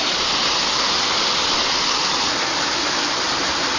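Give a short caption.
Small creek waterfall spilling over a log into a pool: a steady rush of falling water.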